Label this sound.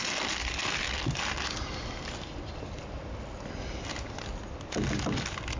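packaging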